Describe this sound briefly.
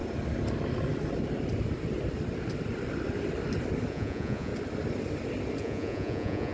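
Steady low rumble of city traffic and wind.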